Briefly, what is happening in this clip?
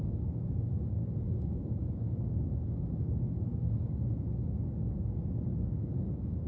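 Steady jet-airliner cabin noise heard from a passenger seat: a constant deep rumble of the engines and air rushing past the fuselage.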